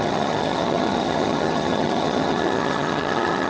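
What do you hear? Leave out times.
Milling machine running steadily, a T-slot cutter machining slots in a cast-iron drill press table.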